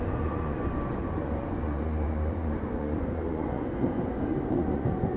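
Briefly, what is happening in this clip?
JR East 209 series 500-subseries electric train heard from inside the carriage: steady rumble of wheels on the track at speed.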